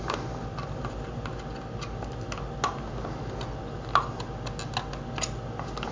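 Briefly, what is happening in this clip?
Plastic spacers being snapped by hand onto the plastic housing of a battery disconnect switch: faint, irregular light clicks and taps as they latch on.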